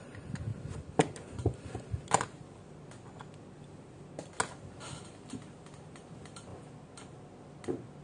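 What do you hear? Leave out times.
Scattered small clicks and taps at uneven intervals, about a dozen clear ones: small hand tools and small die-cast toy car parts being handled and set down on a work surface during a wheel swap.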